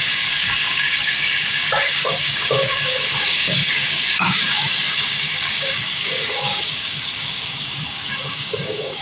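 Garlic-ginger paste and turmeric sizzling steadily in hot oil in a metal pot, with a few knocks of the stirring spoon against the pot, the loudest about four and a half seconds in.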